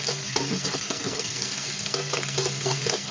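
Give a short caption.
Peanuts frying in an aluminium karai, a spoon stirring them so the nuts rattle and scrape against the metal over a low sizzle.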